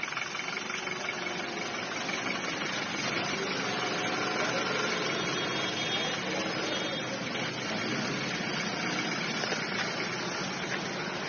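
Force Traveller van's engine running steadily close by, with background voices around it.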